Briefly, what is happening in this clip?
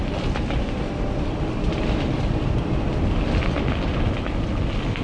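Bicycle ride heard from the bike-mounted camera: a steady rush of wind and rolling tyres, with frequent irregular clicks and crackles from the path and the bike.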